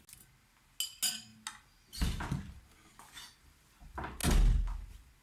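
Knocks from kitchenware being handled: a short sharp clink about a second in, then two dull thumps, the second and loudest about four and a half seconds in.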